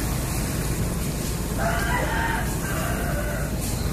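A rooster crowing once, a single drawn-out call of about two seconds starting around halfway through, over steady low background noise.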